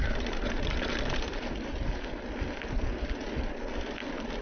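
Mountain bike rolling over a rough, broken concrete lane: tyre rumble with irregular rattling and clatter of the bike over the bumps, and wind on the microphone. Two brief sharp ticks, one about three seconds in and one near the end.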